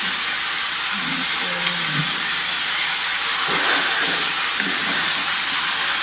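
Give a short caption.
Cabbage, carrots and ground meat sizzling steadily in a frying pan as they are stirred with a wooden spatula.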